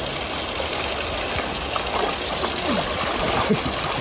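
Shallow river flowing steadily over a gravel riffle, with small gurgles of water around a wading angler's legs and one brief sharp sound near the end.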